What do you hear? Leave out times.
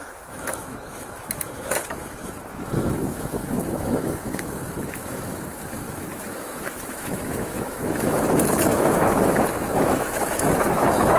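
Mountain bike rolling along a dirt single-track trail.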